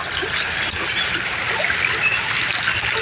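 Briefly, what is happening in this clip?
Shallow rocky stream trickling faintly over stones.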